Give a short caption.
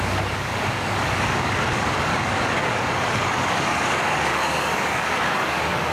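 JR Hokkaido KiHa 183 series 'Crystal Express' diesel multiple unit pulling out along the platform, its diesel engines running under power as the cars roll past.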